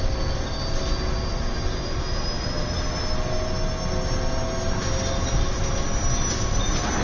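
Cabin of a Scania electric bus under way: a steady low rumble of road and tyre noise, with a thin high whine from the electric drive that rises slowly in pitch as the bus picks up speed. A few light rattles from the body.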